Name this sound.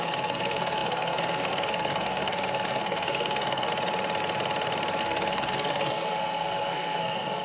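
machine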